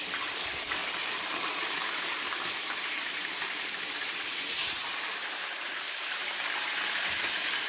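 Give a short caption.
Chicken wings sizzling as they fry in hot oil in a frying pan: a steady, even hiss.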